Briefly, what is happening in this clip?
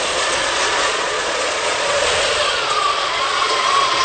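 Heng Long 1/16 RC tank chassis driving: its electric gearbox motors whirring and the plastic tracks and gears clattering, the pitch rising and falling with the throttle.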